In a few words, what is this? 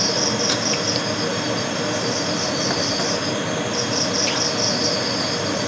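cricket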